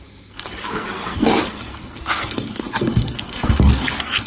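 Cardboard box being handled: dull thumps and knocks, several in a row about three to four seconds in, after a single short sharp sound about one and a half seconds in.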